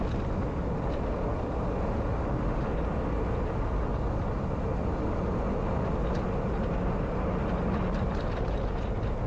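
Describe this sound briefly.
Steady rush of wind on the microphone mixed with the fat tyres of a Foes E-Ticket full-suspension bike rolling down a dirt road, with a few faint clicks from the bike and gravel.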